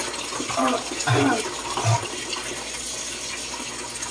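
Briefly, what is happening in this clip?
Water running from a tap into a kitchen sink while things are rinsed by hand, with a few light knocks and clatters of items in the sink.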